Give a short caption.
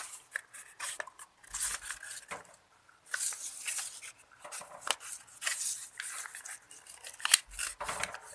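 A sheet of A4 paper being folded and creased by hand on a wooden tabletop: faint, intermittent rustling and scraping with short crisp crackles.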